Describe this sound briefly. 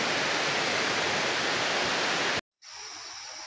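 Steady rushing of a flowing stream, even and unbroken.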